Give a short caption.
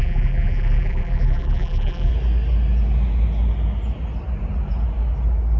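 Steady low outdoor rumble of distant traffic.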